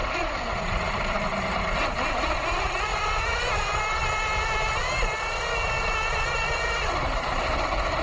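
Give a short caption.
Nitro glow engine of an HPI Savage XL RC monster truck, heard from a camera on the truck, revving up several times as it accelerates and dropping back in between. A steady low rumble runs under it.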